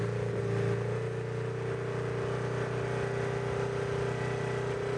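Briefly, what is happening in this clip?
Briggs & Stratton model NP single-cylinder engine on a Farmaster 600 W generator, just started and running steadily.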